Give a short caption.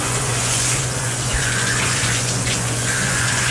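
Kitchen tap running into a sink.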